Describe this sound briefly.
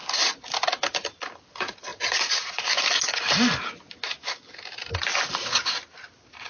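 Thin paperboard candy box being pulled apart at its glued seams and flattened: a run of sharp crackles, scrapes and scratches, with two short pauses.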